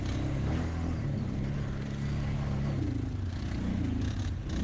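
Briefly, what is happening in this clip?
Kawasaki Brute Force 750 V-twin ATV engine, heard close up from the quad's own rack, revving up and down again and again as it is ridden over a bumpy sand trail.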